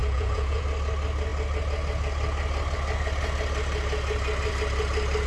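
2006 Ford LCF truck's 4.5-litre Power Stroke V6 diesel engine idling steadily.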